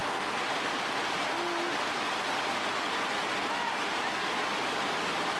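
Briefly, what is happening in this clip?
Steady rushing noise, like running water.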